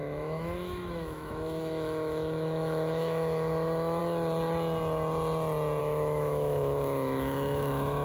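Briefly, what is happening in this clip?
An off-road car's engine running hard at steady high revs as it drives the muddy course.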